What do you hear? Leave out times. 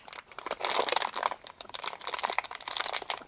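Plastic sweets bag crinkling as hands rummage in it and pull pieces out.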